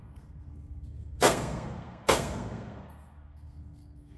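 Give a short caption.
Gunfire from a range gun: four single shots, the first two close together, each ringing out with a long echoing tail.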